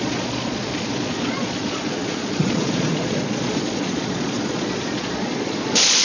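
Steady rushing noise like falling water or rain, with faint voices under it. About six seconds in, a sudden loud rush of noise breaks in and fades away.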